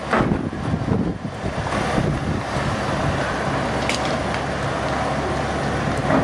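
Semi truck's diesel engine running as it pulls a tri-axle trailer slowly over ground-protection flooring panels, with a few sharp knocks.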